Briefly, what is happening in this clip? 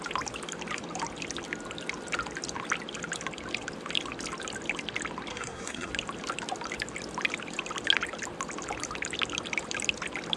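Garden bowl fountain running: water trickling and pouring steadily, with a constant patter of small splashes.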